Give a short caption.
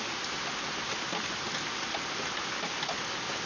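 Heavy rain falling steadily on a Land Rover Discovery 4, heard from inside the car, with many sharp single drops striking close by.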